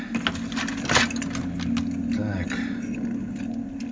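Soundtrack of a war film playing on a television in the room: a steady low hum, faint voices, and one sharp knock or click about a second in.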